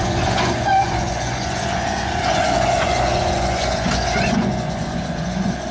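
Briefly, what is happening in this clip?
Mini excavator's diesel engine running steadily under load while the bucket digs earth and dumps it into a dump truck, with several sharp knocks and clanks.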